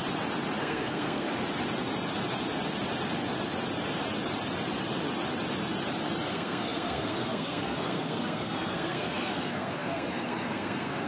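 Floodwater rushing out from under a weir's sluice gate and churning into white water: a loud, steady rushing noise.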